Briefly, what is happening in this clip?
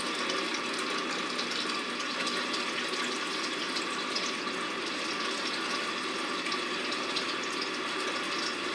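Water poured steadily from a pitcher into an aquarium sump tank, splashing onto the water surface.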